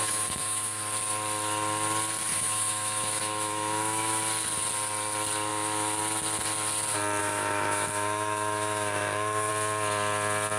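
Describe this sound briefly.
Backpack brush cutter's small petrol engine running at high speed as it cuts grass.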